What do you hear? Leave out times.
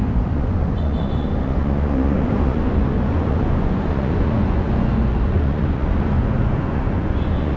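Busy city road traffic, cars and motorbikes passing, heard from a roadside bus shelter. The first part is louder with shifting pitched sound over the traffic.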